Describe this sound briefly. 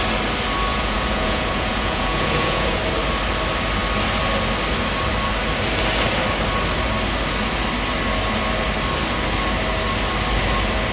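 Automatic tunnel car wash machinery running: rotating brushes, water sprays and conveyor make a steady mechanical noise with several humming tones, heard from behind a glass window.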